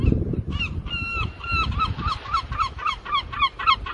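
A gull's long call: a few drawn-out notes, then a fast run of short repeated yelps, about five a second, over a low rumble.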